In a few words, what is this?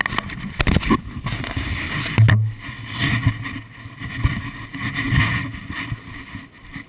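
water splashing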